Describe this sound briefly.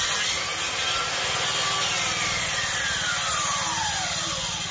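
Handheld electric circular saw cutting lengthwise through a wooden board, running steadily under load.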